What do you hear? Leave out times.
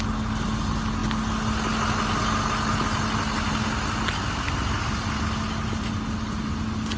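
Street ambience: a steady mechanical hum with a low rumble underneath, the kind heard from running vehicle engines, and a few faint clicks scattered through it.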